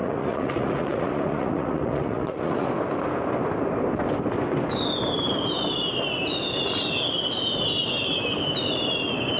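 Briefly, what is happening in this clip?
Fireworks.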